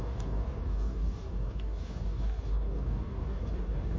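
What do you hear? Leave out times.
Inside the cabin of a 2018 Toyota 4Runner driving fast on a dirt road: a steady low rumble of tyres and suspension over the unpaved surface, with scattered light knocks and rattles.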